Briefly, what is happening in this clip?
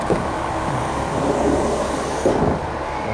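The push-button door of a KiHa 40 diesel railcar sliding open.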